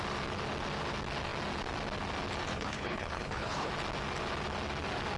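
Motorboat running at speed while towing a tube: a steady low engine hum under heavy wind buffeting on the microphone and the rush of water from the wake.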